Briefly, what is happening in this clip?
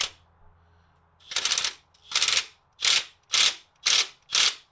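Milwaukee M18 FUEL cordless impact wrench hammering on the crankshaft pulley bolt, tightening it on its first setting, which the owner gives as 125 foot-pounds.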